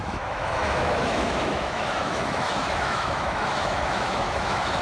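Class 33 diesel locomotive, with its Sulzer eight-cylinder engine, passing close by, loudest about a second in. Its train of passenger coaches follows, rolling steadily past.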